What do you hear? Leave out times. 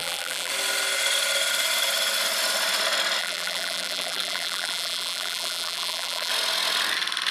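Wood lathe spinning a large bowl blank while a long-handled bowl gouge cuts the inside, a steady rushing, scraping cut with shavings flying off.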